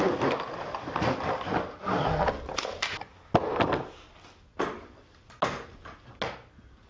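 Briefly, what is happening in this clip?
Rustling and scraping of a long light-fixture box being handled.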